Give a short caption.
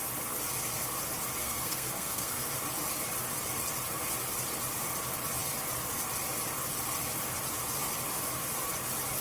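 A 1985 Whirlpool Supreme belt-drive top-load washer filling: a steady gush of water pouring into the tub onto the clothes.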